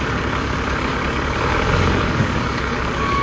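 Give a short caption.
Diesel engines of Caterpillar 966 wheel loaders running under load as they lift a crawler tractor.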